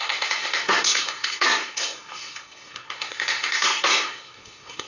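Airsoft guns firing indoors, with BBs hitting walls and furniture: an uneven run of sharp clicks and short pops. The loudest pops come about one, one and a half, two and four seconds in.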